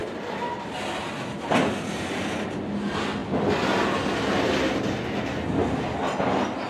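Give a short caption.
Freight train of covered hopper cars rolling past close by.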